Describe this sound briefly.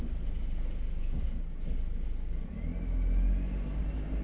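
Dennis Dart single-deck bus under way.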